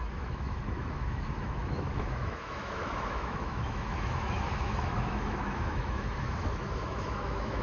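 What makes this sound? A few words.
car engine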